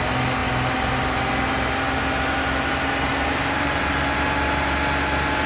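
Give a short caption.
Mercedes-Benz W126's engine idling.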